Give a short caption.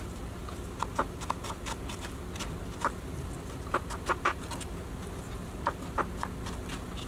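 Kitchen knife slicing strawberries on a cutting board.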